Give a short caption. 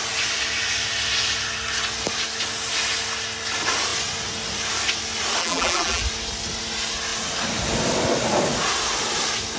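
Pressure washer jet spraying against a muddy tractor tyre: a continuous hiss of high-pressure water.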